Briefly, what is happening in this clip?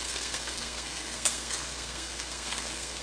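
Sauce-coated blue runner fillets frying in hot oil in a stainless steel skillet, a steady sizzle with scattered crackles and pops.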